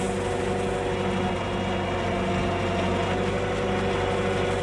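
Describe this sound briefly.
Diesel tractor engines running steadily, the sound changing abruptly at several cuts between machines.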